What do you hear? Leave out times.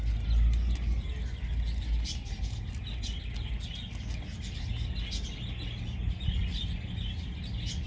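Small birds chirping and twittering continuously, over the soft crunching of a young rabbit chewing a leaf.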